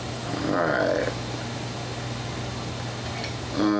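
A man's wordless vocal murmur about a second in, then a short hummed 'mm' near the end, over a steady low electrical hum.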